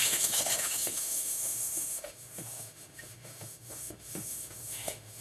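Kitchen tap running into a stainless steel sink and over a metal pot, cutting off about one and a half seconds in; then a sponge scrubbing the inside of the pot, with a few light knocks.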